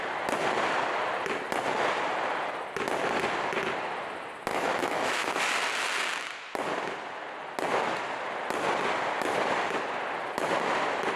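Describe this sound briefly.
Monkey Madness 216-shot compound firework cake firing.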